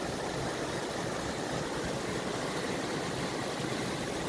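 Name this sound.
stream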